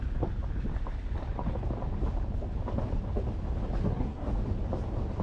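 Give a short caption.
4x4 driving slowly over a rough, unsurfaced track: a steady low rumble of the running gear, with frequent knocks and rattles from stones under the tyres and the suspension working, and wind buffeting the microphone.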